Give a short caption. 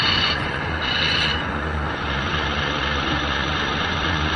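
Radio-controlled model semi-truck running with a steady mechanical hum as it backs slowly to couple its detachable gooseneck onto the lowboy trailer deck.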